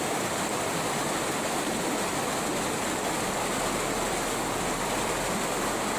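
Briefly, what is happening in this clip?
Mountain stream running steadily over shallow rocky riffles, an even rushing of water.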